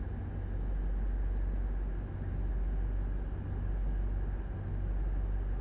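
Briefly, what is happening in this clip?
Tugboat's diesel engines running under steady load, heard from the wheelhouse.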